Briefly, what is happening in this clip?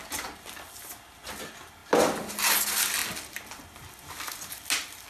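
Gloved hands patting, pressing and smoothing wet homemade high-temperature cement onto a paper-wrapped pipe form.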